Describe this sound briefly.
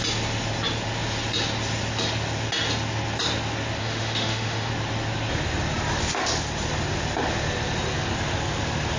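Metal ladle stirring chicken in a wok, scraping and clinking against the pan in sharp irregular knocks over a steady low hum, with a light sizzle of frying.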